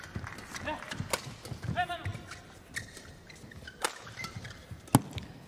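A badminton doubles rally: rackets strike the shuttlecock in a string of sharp cracks, the loudest about five seconds in. Shoes squeak in short chirps on the court floor about two seconds in.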